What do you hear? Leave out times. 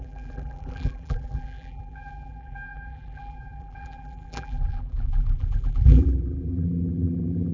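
Toyota Camry wagon engine being started.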